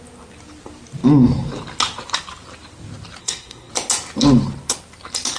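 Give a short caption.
Close-up mouth sounds of eating a sauced steamed shrimp: wet lip smacks and tongue clicks while chewing and sucking sauce off the fingers.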